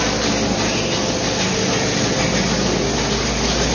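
Steady background hum and hiss of a supermarket interior, with a low hum and a few faint steady tones.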